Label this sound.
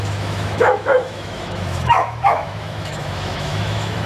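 dog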